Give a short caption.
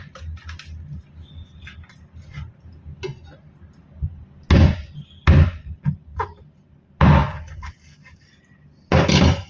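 A raw whole chicken being handled on a wooden cutting board: soft rubbing and small taps.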